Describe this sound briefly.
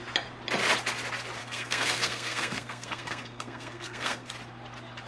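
Wet, squishy handling of napa cabbage kimchi as it is lifted and laid on a plate with a metal utensil.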